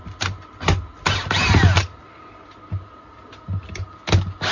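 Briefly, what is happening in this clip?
Zubr ZUBR-USHM-230-2100 PM3 angle grinder switched on.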